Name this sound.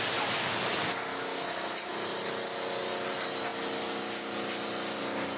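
steam car washer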